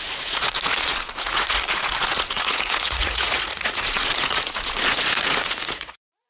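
Clear plastic bubble wrap crinkling and crackling as it is handled and pulled apart by hand to unwrap an item. It stops abruptly about a second before the end.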